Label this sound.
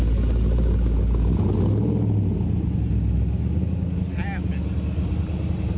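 car engine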